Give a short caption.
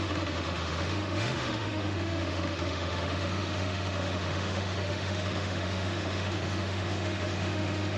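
1956 Chevy gasser's freshly rebuilt engine running through new headers on its first start.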